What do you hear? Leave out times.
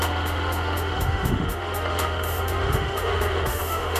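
Exhaust of a 2015 Maserati Ghibli SQ4's stock twin-turbo V6, heard from the tailpipes, running with a steady low drone at low speed in Sport Mode.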